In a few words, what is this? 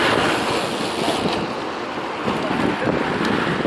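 wind noise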